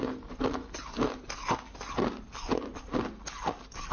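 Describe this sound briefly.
Refrozen freezer frost being bitten and chewed.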